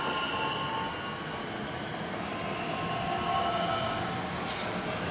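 Bombardier Talent 2 (DB class 442) electric multiple unit passing at close range: a steady rolling rumble from wheels on rail with several high whining tones over it.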